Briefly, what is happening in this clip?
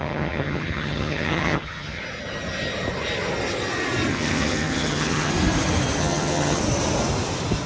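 Airbus A319-111 airliner with CFM56 turbofan engines passing low overhead on its landing approach.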